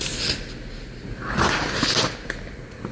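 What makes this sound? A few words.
book page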